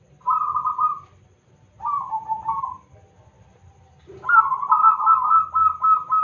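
Zebra dove (perkutut) cooing in three rapid trilled phrases. The last and longest starts about four seconds in and runs for about two seconds.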